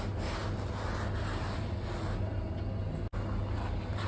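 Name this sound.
rubbing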